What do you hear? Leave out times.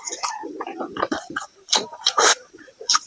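Close-miked chewing of soft food, heard as irregular wet mouth clicks and lip smacks.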